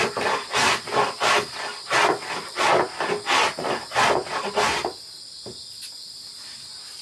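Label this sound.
hand plane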